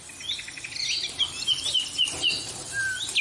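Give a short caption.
Small birds chirping and trilling: short whistled notes and quick trills of rapidly repeated notes come again and again.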